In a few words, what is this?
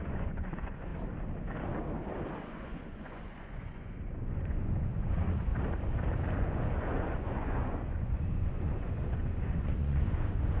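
wind noise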